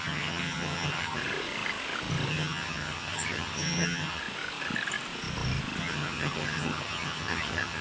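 Red colour pencil shading on paper, low scratchy rubs coming in uneven strokes about every second or two over a faint steady hiss.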